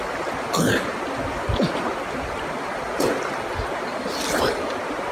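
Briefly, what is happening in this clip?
Steady rush of a shallow stream running over rocks, with a few short splashes from swimmers.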